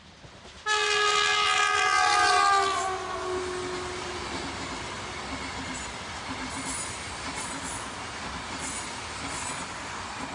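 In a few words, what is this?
train horn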